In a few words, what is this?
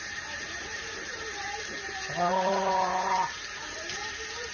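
water tap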